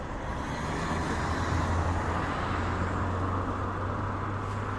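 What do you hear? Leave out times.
A car driving past on the road.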